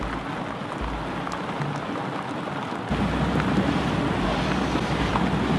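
Heavy rain pouring down in a steady hiss that grows louder and deeper about three seconds in.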